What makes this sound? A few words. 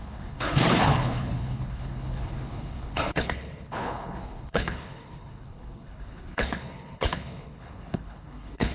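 paintball marker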